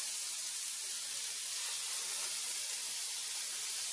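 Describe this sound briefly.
Balls of ground beef sizzling on an electric flat-top griddle heated to about 375°F: a steady high hiss, with a few faint taps as more balls are set down.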